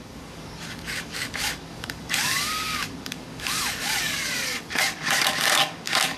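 Cordless drill driving screws into pressure-treated lumber: two short runs of motor whine, the pitch bending under load as the screw bites, about two and three and a half seconds in. Then comes a quick series of loud, sharp knocks near the end.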